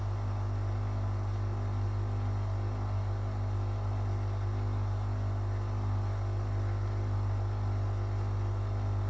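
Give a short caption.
Whirlpool FL 5065 front-loading washing machine on a 400 rpm spin with an unbalanced load: a steady motor and drum hum.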